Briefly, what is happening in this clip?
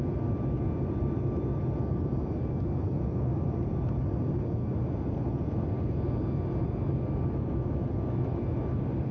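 Cabin noise in a Boeing 737 MAX 8 in flight: the steady low rumble of its CFM LEAP-1B turbofan engines and rushing air, with a faint steady whine running through it.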